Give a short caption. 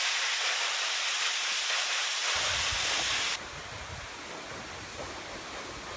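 Steady rush of Pinaisara Falls, Okinawa's tallest waterfall, pouring into its plunge pool.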